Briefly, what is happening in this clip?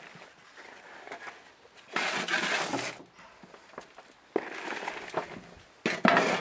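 Hand shovel scooping garden soil from a wheelbarrow and tipping it into a plastic pot: about four gritty scrape-and-pour bursts, most starting with a sharp knock of the shovel.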